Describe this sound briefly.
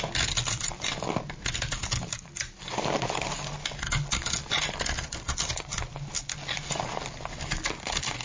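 Dry, brittle bar soap being crushed and crumbled by hand and sliced with a thin knife blade: a dense, irregular crackling and crunching.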